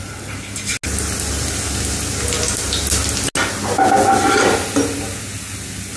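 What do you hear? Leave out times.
Besan batter pakoras frying in hot oil in a kadai, a steady sizzle.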